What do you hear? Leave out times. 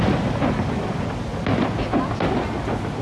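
Aerial fireworks display: shells bursting in a string of sharp bangs, each with a rumbling echo.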